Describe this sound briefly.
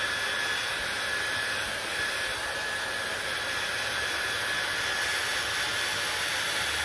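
Handheld hair dryer running steadily: a continuous rush of blown air with a faint high motor whine.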